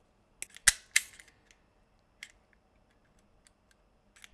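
Flush cutters snipping through a solid-core jumper wire with a sharp snap about a second in, then near the end a hand wire stripper clamping and snapping open as it pulls the insulation off the wire's end.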